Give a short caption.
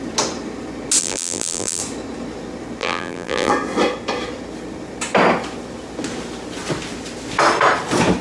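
China and cutlery clinking and knocking while tea is made.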